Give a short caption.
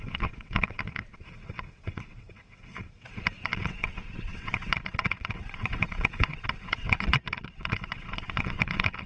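Revvi 16 Plus electric balance bike riding over bumpy grass. The motor's whine rises and falls with the throttle, and the bike rattles and knocks over the bumps, with wind buffeting the microphone.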